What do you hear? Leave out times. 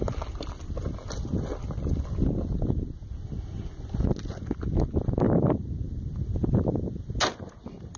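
Low wind rumble on the microphone.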